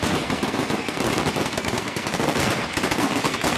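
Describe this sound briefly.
Daytime firework batteria: long strings of firecrackers going off in a dense, continuous rapid-fire crackle of countless loud bangs, with no gaps.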